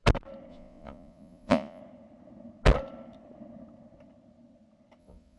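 Three shotgun shots fired at ducks overhead, about a second apart, followed by a few light clicks near the end.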